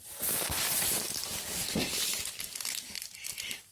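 Plastic sweet wrapper crinkling and crackling in the hands as it is handled and squeezed, in irregular bursts with a couple of louder crackles about a second and two seconds in.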